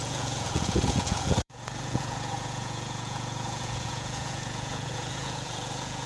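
Small motorcycle engine running steadily under way, heard from the pillion seat, with a light rush of air and road noise. The sound drops out briefly about one and a half seconds in, then the steady engine hum resumes.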